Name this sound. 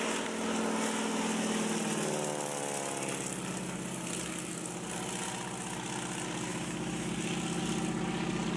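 propeller aircraft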